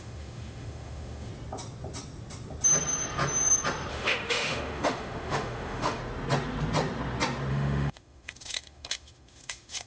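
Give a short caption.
Scratchy strokes of drawing work: a pencil making marks on a paper-covered wall.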